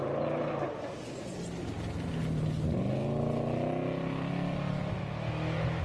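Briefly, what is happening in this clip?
V8 rally cars running hard on a gravel stage.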